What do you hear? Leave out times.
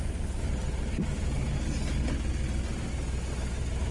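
A steady low engine hum, with a few faint knocks.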